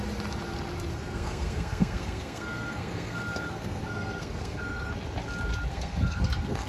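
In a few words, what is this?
forklift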